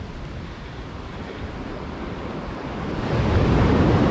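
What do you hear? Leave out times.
Sea surf washing onto the shore: a steady rush.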